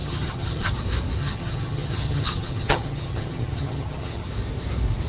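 Shoeshiner's strokes rubbing over leather shoes during a shine: faint, quick, irregular scratchy strokes.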